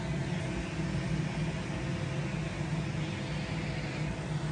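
Steady machine hum with an even rush of air, as from a fan-driven unit running continuously.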